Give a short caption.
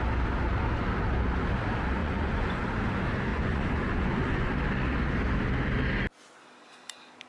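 Steady wash of city traffic noise heard from high above the road.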